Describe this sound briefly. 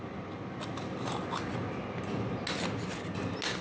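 Clinks, scrapes and knocks of metal against metal and glass as a stainless steel idiyappam press is filled with chocolate rice-flour dough.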